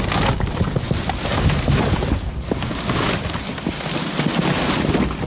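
Plastic trash bags and cardboard rustling and crinkling as someone digs through a full dumpster, with many small crackles and knocks.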